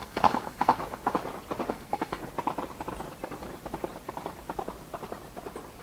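Rhythmic clopping clicks, a few a second, like hoofbeats, fading steadily away.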